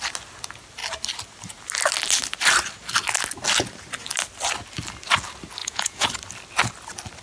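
Teal fishbowl slime being squeezed and kneaded by hand, making a run of irregular sharp clicks and pops.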